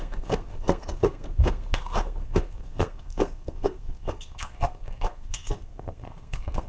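Crunchy chewing of a fresh lettuce leaf close to the microphone: a steady run of crisp crunches, about four a second, thinning out near the end.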